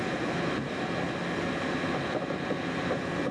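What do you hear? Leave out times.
Steady road and wind noise inside a car cruising at motorway speed, with a low engine hum underneath.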